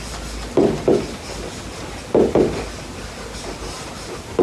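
Stylus tapping on the glass of an interactive touchscreen as a sentence is written on it: soft short taps, mostly in pairs, one pair every second and a half or so.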